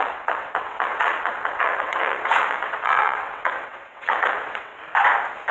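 Table tennis balls being hit and bouncing in rallies, quick irregular clicks several a second off bats and tables, with more than one table in play, each click ringing briefly in the hall.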